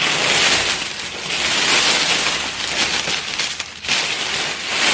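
Clear cellophane gift-basket bag crinkling as a plastic basket is slid into it and the film is handled, with a brief let-up about four seconds in.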